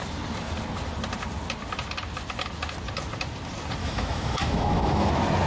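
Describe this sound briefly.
Engine oil draining from a Honda Civic's oil pan into a catch pan. Light metallic clicks come first.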